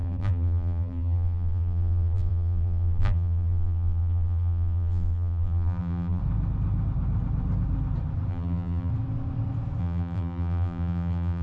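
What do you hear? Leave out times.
Bedford YMQ coach's diesel engine heard from on board while under way, a steady low drone whose pitch rises and falls several times as the revs change.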